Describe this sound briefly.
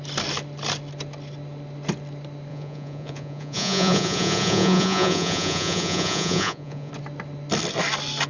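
Cordless drill run in five bursts up into the wooden underside of a camper's floor framing.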